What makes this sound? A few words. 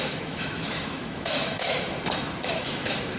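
chess pieces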